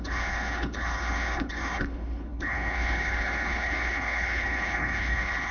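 NEOECO cordless mini airbrush compressor running with a high electric whine and air hissing through the airbrush as it sprays paint. It starts and stops four times in quick succession, then runs steadily for about three and a half seconds.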